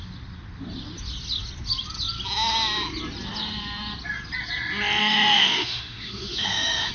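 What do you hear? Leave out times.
Goats bleating.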